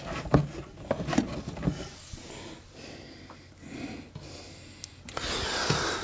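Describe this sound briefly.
Handling noises from cables being pulled and felt for behind a wooden TV cabinet: scattered knocks, clicks and rubbing.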